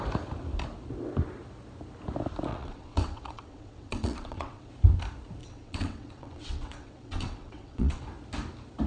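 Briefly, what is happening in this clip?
Aluminium crutches and a foot knocking on the floor as someone walks on crutches.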